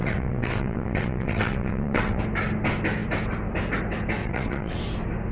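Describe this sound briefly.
Eating sounds: short clicks and rustles of fingers picking at rice in crinkly brown-paper food wrappings, and of chewing, over a steady low hum.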